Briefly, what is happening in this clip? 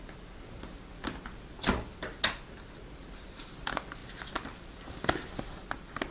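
A paper envelope being worked open and handled: faint, scattered tearing and rustling of paper.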